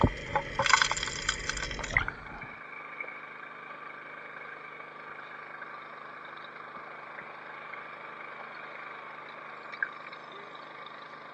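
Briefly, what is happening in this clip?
Underwater sound of river stones and gravel clicking and knocking against each other over a steady rush of water.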